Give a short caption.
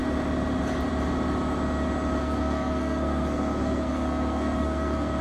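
Air compressor of the SNCF BB 22200-class electric locomotive BB 22262 running steadily while the locomotive stands, a continuous hum with several held tones.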